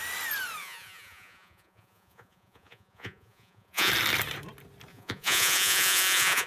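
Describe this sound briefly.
Corded electric impact wrench hammering on wheel lug nuts in several short bursts, most likely loosening them, with the motor winding down in a falling whine after each burst.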